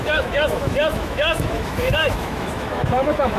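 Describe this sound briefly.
Players' voices calling out on a small-sided football pitch, in short scattered shouts, with a few short thuds now and then.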